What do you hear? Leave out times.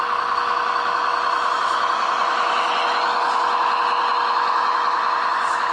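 Radio-controlled scale model Peterbilt logging truck running, a steady truck-like drone with a constant hum underneath and faint scattered clicks.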